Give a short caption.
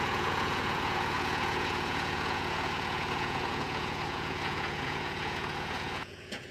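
Zubr 15 hp mini tractor's engine running steadily under load while its rear rotary tiller works the soil.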